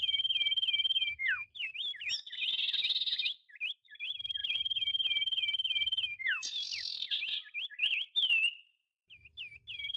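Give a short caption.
Common iora calls.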